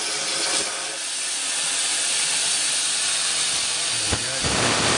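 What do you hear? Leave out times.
Small air plasma cutter (CIG Weld Easy Cut 35) torch arc hissing steadily as it pierces and cuts steel plate on a CNC table.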